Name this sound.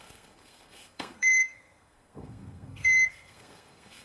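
heart monitor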